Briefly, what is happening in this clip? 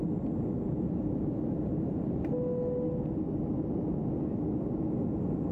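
Steady cabin noise of a Boeing 737-500 in flight, from its CFM56-3 engines and the airflow past the fuselage, with a constant low hum.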